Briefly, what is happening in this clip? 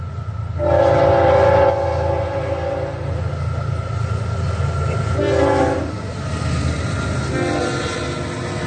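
Florida East Coast Railway freight train approaching and passing, its diesel locomotives' low rumble building steadily. The locomotive's air horn sounds the grade-crossing signal.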